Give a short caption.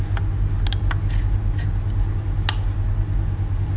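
Computer mouse clicking: about a dozen sharp clicks at irregular intervals, some in quick pairs, over a steady low hum.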